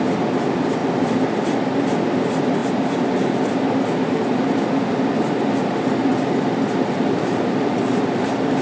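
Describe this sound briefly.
Steady low hum of room noise.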